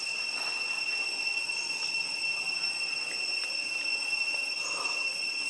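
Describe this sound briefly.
Insects calling in one steady, unbroken high-pitched drone, with faint small sounds now and then over it.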